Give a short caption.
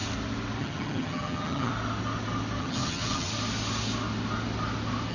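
City background noise.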